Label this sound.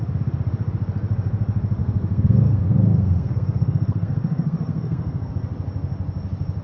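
engine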